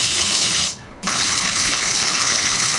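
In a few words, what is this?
welder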